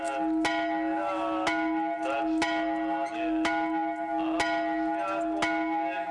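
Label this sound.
church bell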